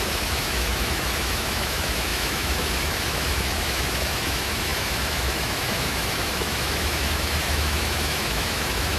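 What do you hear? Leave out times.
Steady rain falling on leafy shrubs and trees, an even hiss with no individual drops standing out, over a low rumble.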